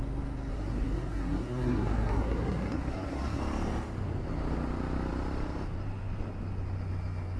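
Royal Enfield Interceptor 650's parallel-twin engine accelerating hard to overtake a truck, rising in pitch for a couple of seconds and dropping at a gearshift about four seconds in, then running steadily, with wind rush over the mic.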